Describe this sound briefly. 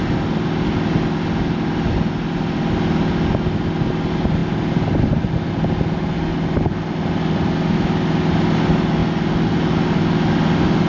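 1937 Ford's 59AB flathead V8 running through straight pipes, heard from inside the cab as the car cruises at a steady speed, its note dipping and rising slightly.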